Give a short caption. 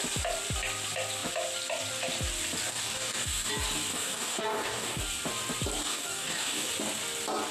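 Chili sambal paste sizzling in hot oil in a metal wok, just added to the fragrant fried shallots, with a metal spatula scraping and tapping the wok as it is stirred.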